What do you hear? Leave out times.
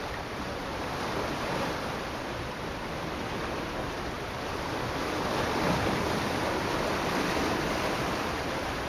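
Small sea waves washing against shoreline rocks.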